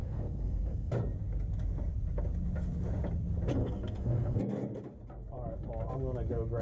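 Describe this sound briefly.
Indistinct talking over a steady low rumble.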